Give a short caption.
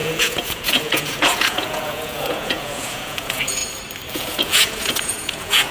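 Metal parts of a power weeder's handlebar and its toothed handle mount clinking and knocking as they are handled into place.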